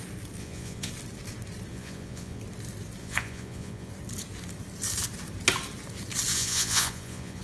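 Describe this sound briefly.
A sponge soaked with thick Comet and Pine-Sol lather is squeezed and wrung in rubber-gloved hands.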